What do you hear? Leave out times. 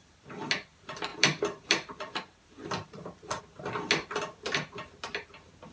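Homemade five-cylinder compressed-air engine turned over slowly by hand at its pulley.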